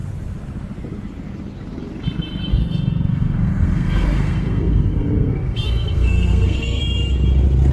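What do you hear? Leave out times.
Street traffic of motorcycles and cars running.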